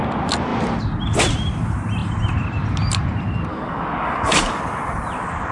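A light spinning rod swishing sharply through the air three times, as when casting and flicking a small soft-plastic lure, over a steady low rumble.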